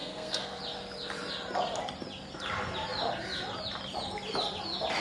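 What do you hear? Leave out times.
Chickens calling.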